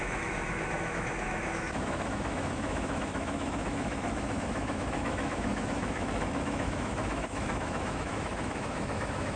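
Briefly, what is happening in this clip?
Bizon Super Z058 combine harvester running while harvesting rapeseed: a steady drone of the engine and threshing machinery. The sound changes abruptly a few times as the shots change.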